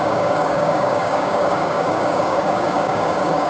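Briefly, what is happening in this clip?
Bernzomatic TS8000 hand torch flame burning steadily as it heats the frame rail.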